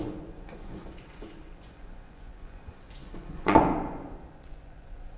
Sound effects > Objects / House appliances
Bomb shelter door locking mechanism 1
In the basement of our apartment building, there is a bomb shelter with heavy metal doors, kind of like submarine doors. This is the sound of its locking mechanism.
closing, door, doors, heavy, metal, opening, shelter